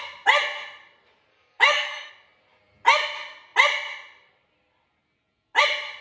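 French bulldog barking, six loud single barks spaced unevenly, each trailing off briefly. It is barking at a switched-off upright vacuum cleaner, set off by another vacuum running elsewhere in the house.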